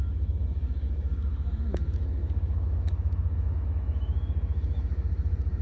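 Low, steady rumble of an idling engine, throbbing evenly, with a few light footsteps and clicks on pavement and a brief faint squeal about four seconds in.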